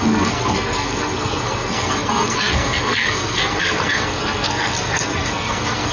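Seven-week-old puppies playing, with a quick run of short yips and squeaks about one and a half to three and a half seconds in.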